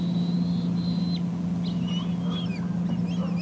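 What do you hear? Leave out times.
Eaglet's high, thin whistling food-begging calls: a long held note.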